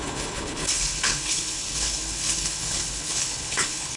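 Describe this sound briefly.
Goat blood fry with chopped onions sizzling in oil in a stainless steel kadai as a slotted steel spoon stirs it, with three sharp clinks of the spoon against the pan.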